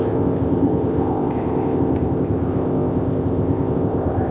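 Steady low mechanical hum with an even, unchanging pitch.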